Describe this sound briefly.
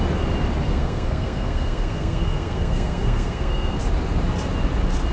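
Steady rumble of city vehicle traffic.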